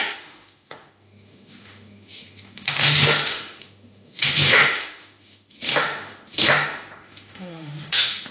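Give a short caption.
Kitchen knife chopping a head of cabbage on a wooden cutting board: about a dozen crunching cuts at an uneven pace, each ending in a knock of the blade on the wood.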